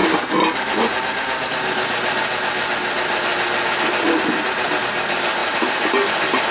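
Steady mechanical whir of a machine running in the shop, with a few light metal clinks as a steel end plate is slid into place on the welded steel engine block.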